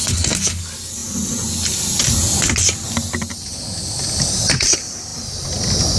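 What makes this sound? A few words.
nail gun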